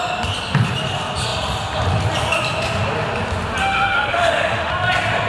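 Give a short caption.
Handball bouncing and thudding on a sports-hall court during play, with players' and spectators' shouts and calls, in a large hall.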